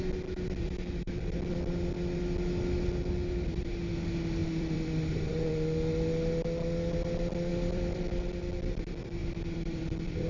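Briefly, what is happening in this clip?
Sport motorcycle engine running at a steady cruise under the rider.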